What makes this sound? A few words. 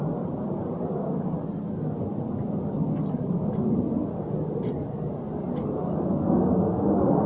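aircraft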